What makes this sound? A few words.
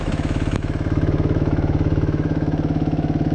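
motorcycle engine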